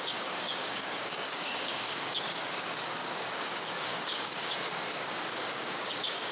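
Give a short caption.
Insects chorusing in a steady high-pitched drone, joined now and then by short runs of rapid pulsing trills.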